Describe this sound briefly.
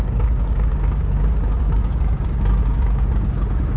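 Steady low engine rumble of a running machine.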